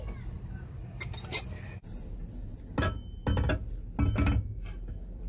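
Sharp metallic clinks, three strikes roughly half a second to a second apart, each with a short ring: the cast-metal water circulation pump knocking against the engine block as it is set into place. A couple of fainter clicks come before them.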